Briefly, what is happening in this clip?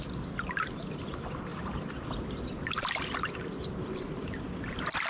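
Small lake waves lapping on a pebble shore.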